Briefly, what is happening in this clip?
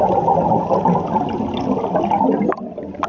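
Muffled underwater water noise and bubbling picked up by a submerged camera, swelling and easing.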